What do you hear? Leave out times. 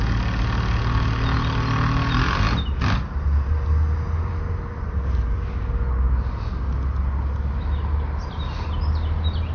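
Outdoor lakeside ambience.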